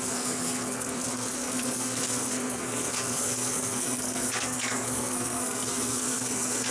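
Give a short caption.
Rack of lamb sizzling on the hot grates of a Pit Boss grill: a steady hiss with a low, steady hum underneath, and a few sharp metal clicks from tongs as the racks are lifted off.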